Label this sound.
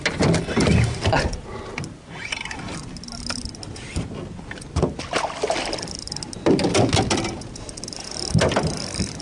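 boat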